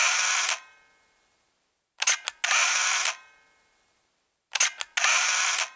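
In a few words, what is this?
camera shutter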